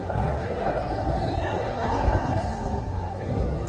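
Basketball dribbled on a wooden gym floor, with players' voices calling across a large echoing hall during live play.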